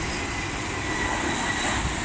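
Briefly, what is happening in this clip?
Roadside traffic rumbling.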